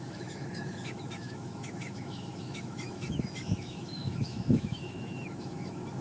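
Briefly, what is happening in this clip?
Wild birds calling, many short high chirps and whistles throughout, over a steady low background noise.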